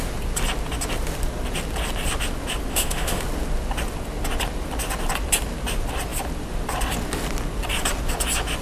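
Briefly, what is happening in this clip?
Pen writing on paper: faint, quick scratching strokes as a line of handwriting is written out, over a low steady hum.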